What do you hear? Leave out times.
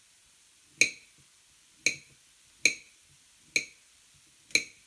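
Knife slicing a banana on a plate: each cut ends in a sharp clink of the blade against the plate.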